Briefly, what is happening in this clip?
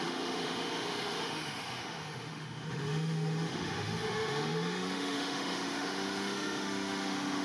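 Off-road 4x4 engine running steadily.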